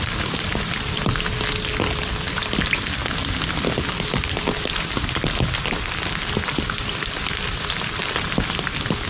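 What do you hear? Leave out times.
Steady rain falling close by: an even patter with many separate drops landing irregularly as sharp taps.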